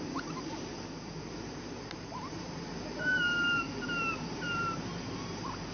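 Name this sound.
baby monkey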